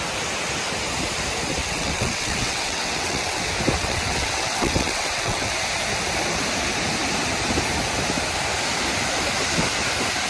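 Steady rushing of a river in flood pouring over wide rock ledges and rapids, the Narmada in spate. Wind buffets the microphone in gusts now and then.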